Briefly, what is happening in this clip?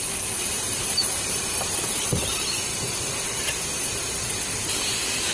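A steady high hiss.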